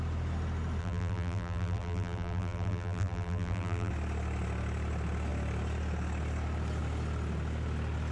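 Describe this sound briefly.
Massey Ferguson 245 tractor engine running steadily at working speed while its rotary cutter (bush hog) mows tall grass, heard from the driver's seat.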